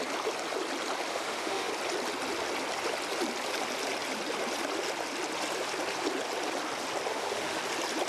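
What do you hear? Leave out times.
Shallow river running over a stony riffle: a steady, even rush of moving water.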